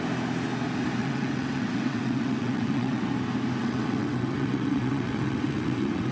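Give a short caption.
Heavy diesel engine of road-construction machinery running steadily at working revs, a continuous low drone over the whole stretch.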